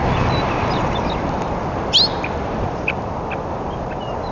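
Steady wind noise over open country, with one sharp, high bird call about two seconds in and a few faint short bird chirps after it.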